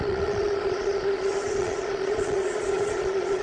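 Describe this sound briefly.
Typhoon wind gusting, with irregular low rumbles of wind buffeting the microphone. Under it runs a steady tone held at one pitch.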